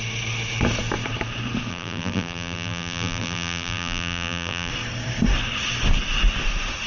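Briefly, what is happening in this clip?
Motorboat engine running steadily under wind buffeting the microphone, with a few sharp knocks.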